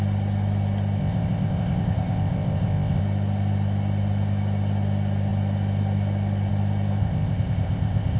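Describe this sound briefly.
Steady low electrical hum from running bench equipment, with a soft hiss above it that does not change.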